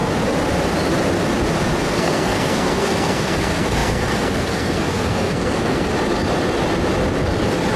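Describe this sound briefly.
Long Island Rail Road electric multiple-unit trains (M-7 and M-3 cars) moving along the platform: a steady rumble of wheels on rail.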